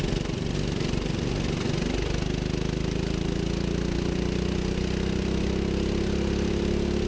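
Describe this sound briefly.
200cc go-kart engine running under throttle, heard from the driver's seat.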